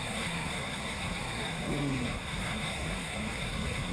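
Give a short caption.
Yamaha FX HO WaveRunner's four-stroke engine running at cruising speed under a steady rush of wind and water spray.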